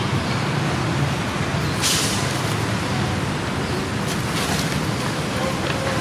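Steady low outdoor rumble and hiss, with a brief sharper hiss about one and a half seconds in.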